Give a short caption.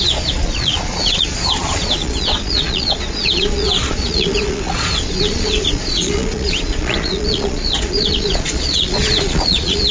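A brood of Muscovy ducklings peeping without pause.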